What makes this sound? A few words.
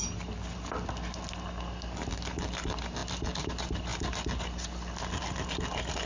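meat trimming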